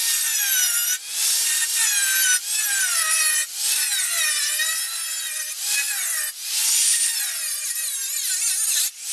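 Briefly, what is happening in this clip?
Angle grinder cutting through a steel car fender, its whine wavering up and down in pitch as the wheel loads in the cut.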